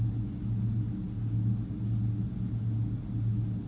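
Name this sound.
machinery hum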